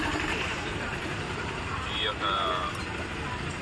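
A motor vehicle engine running steadily, a low hum under people's voices. A pulsing engine note fades out within the first second.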